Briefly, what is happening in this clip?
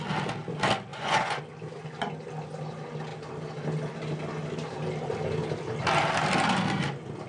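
Aquarium pump used as a sump pump, running with a steady low hum while water rushes and gurgles through its PVC pipe.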